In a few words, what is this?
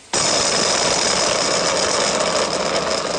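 food chopper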